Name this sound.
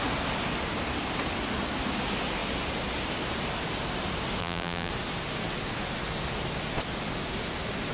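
creek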